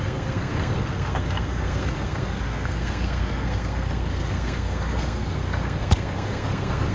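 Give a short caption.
Car driving along a forest road: steady low rumble of engine and tyre noise.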